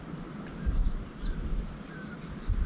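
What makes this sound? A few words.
bird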